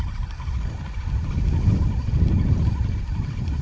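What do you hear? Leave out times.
Wind buffeting the camera microphone.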